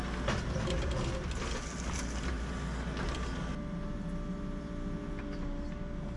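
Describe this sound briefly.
Volvo excavator's diesel engine and hydraulics working under load, heard from inside the cab as the bucket digs into soil and stones, with occasional knocks.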